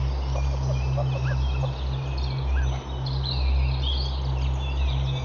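Geese calling, with small songbirds chirping over a steady low rumble.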